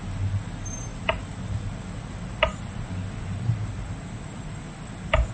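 Computer mouse clicking: three separate sharp clicks, over a faint low hum.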